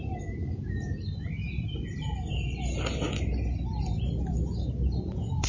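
Birds chirping and calling in short, scattered notes among trees over a steady low rumble, with one sharp click shortly before the end.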